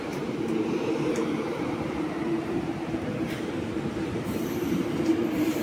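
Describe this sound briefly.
Electric commuter train passing close by: a steady hum from its running gear and motors.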